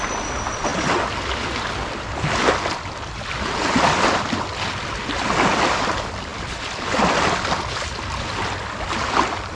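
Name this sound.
waves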